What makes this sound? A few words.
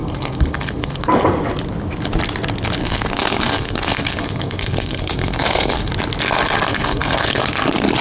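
card packaging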